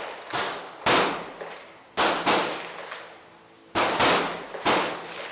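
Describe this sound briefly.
AR-15 rifle shots at an indoor shooting range, about twenty in irregular quick succession, some in pairs and triplets, each ringing out in the room.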